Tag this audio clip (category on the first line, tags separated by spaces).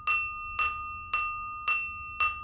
Sound effects > Other
applause cling clinging FR-AV2 glass individual indoor NT5 person Rode single solo-crowd stemware Tascam wine-glass XY